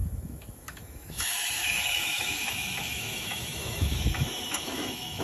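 Compressed air hissing steadily through the hose into a RAKJAK inflatable air-bag jack as it inflates under a truck axle. The hiss starts abruptly about one and a half seconds in and cuts off just before the end. A low knock at the very start and a few more low knocks partway through.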